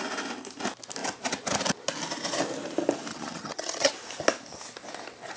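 Utility knife slitting the packing tape along the top seam of a cardboard box, then the cardboard flaps being pried apart and folded open, with scraping, rustling cardboard and a few sharp clicks.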